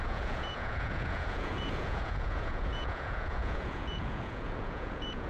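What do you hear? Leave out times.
Wind rushing over an RC flying wing's onboard camera in flight, with faint regular ticking.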